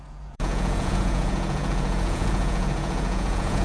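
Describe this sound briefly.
Miele Professional commercial washing machine.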